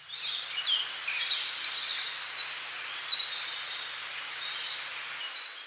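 Outdoor nature ambience: many small birds chirping in quick, overlapping calls over a steady hiss, fading in just after the start and fading out near the end.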